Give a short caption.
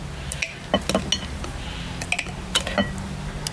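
Kitchen utensils clinking and tapping against dishes and pots: irregular sharp knocks.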